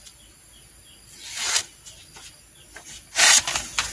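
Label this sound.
machete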